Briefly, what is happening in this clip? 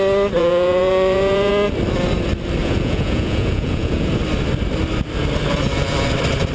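Honda CR125 125cc two-stroke single-cylinder engine of a shifter kart at race pace, heard from the driver's helmet camera. It revs up through the gears in several runs, the pitch climbing and dropping at each quick upshift, with rougher, broken running between the runs as it comes off the throttle for corners.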